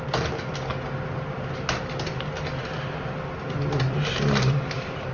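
Computer keyboard being typed on in short runs of key clicks, over a steady low hum.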